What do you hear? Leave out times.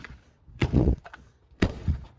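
Claw hammer striking a ceiling fan controller's plastic board and transformer on concrete.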